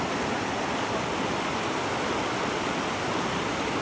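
River rapids rushing steadily over rocks: a continuous, even roar of whitewater.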